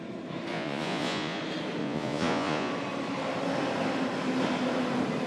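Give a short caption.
London Underground tube train arriving at a platform.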